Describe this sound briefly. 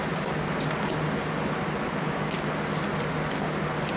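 A deck of oracle cards being shuffled by hand: scattered light clicks and flicks of card edges.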